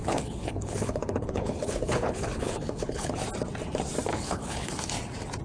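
Pages of a handmade paper journal being turned and smoothed down by hand: faint paper rustling and rubbing, with a few soft ticks.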